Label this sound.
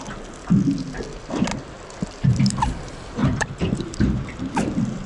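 squeeze bottle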